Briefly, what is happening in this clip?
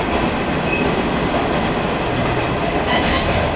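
Train running along the track, heard from inside the passenger car: a steady rumble of wheels on rail.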